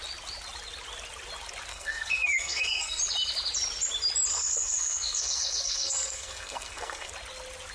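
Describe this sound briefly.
Birds chirping outdoors.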